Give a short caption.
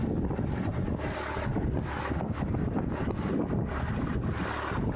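IMT 549 tractor's diesel engine running steadily under load, pulling a Monosem pneumatic precision planter through tilled soil while sowing.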